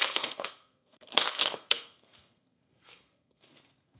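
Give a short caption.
A thin plastic colour gel sheet crinkling as it is handled and fitted over a studio light.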